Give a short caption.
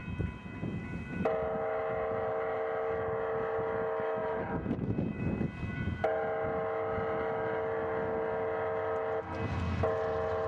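Freight cars rolling past on the rails with a thin steady whine.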